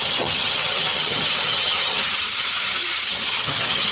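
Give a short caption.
Small narrow-gauge steam locomotive hissing steam from its cylinder drain cocks as it moves slowly.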